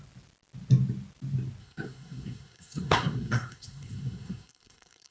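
Plastic K'nex pieces clicking and rattling as hands handle and snap them together, with a sharp click right at the start and another about two and a half seconds in.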